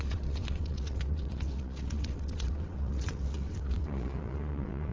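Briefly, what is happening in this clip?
Soft rustles and small clicks of dried laver and rice being rolled by hand into a gimbap roll on a plastic cutting board, over a steady low hum.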